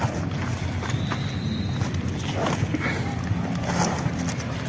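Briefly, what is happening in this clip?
Cattle feeding on corn husks and cobs on bare ground: scattered crunching and rustling as they bite and chew the husks, with hooves shifting.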